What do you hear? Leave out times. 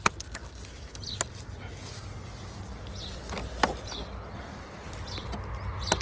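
Hands at work in a car's engine bay, refitting a MAP sensor on the intake manifold.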